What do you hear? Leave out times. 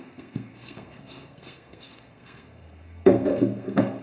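Ceramic dishes being handled on a wooden table: scattered knocks and scrapes.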